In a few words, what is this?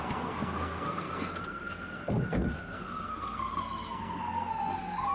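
siren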